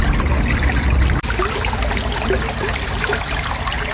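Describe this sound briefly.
Shallow creek water trickling and splashing over stones.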